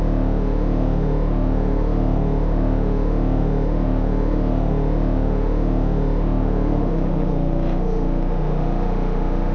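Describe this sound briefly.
Car audio system playing a deep, droning bass tone through its subwoofer, heard inside the car's cabin.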